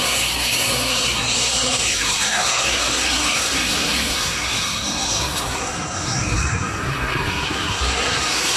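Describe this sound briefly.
Radio-controlled model helicopter in flight, its motor and rotor sound rising and falling in pitch again and again as it swoops past and climbs away.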